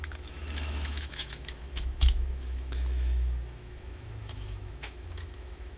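Trading cards being slid into plastic Ultra Pro card sleeves and handled: irregular light clicks, taps and plastic rustles, with a louder knock about two seconds in.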